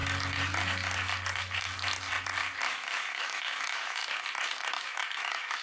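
A band's final held chord dies away, its low bass note cutting off about two and a half seconds in, under steady applause from a small audience.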